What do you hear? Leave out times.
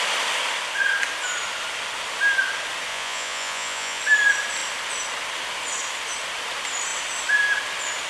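Forest ambience: a steady soft hiss.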